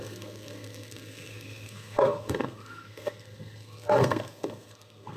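Two sharp knocks on the metal baking tray, about two seconds apart, each followed by a few lighter clicks, over a faint sizzling from the hot, freshly baked pastry.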